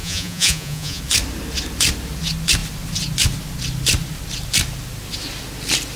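Hand sounds: a steady rhythm of short, sharp swishes from hands brushing together, about eight in a row roughly 0.7 seconds apart, with softer ones in between.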